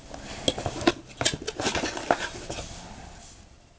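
Small plastic items and packaging from a hermit crab kit being rummaged through and handled: a quick run of light clicks, knocks and rustling that thins out near the end.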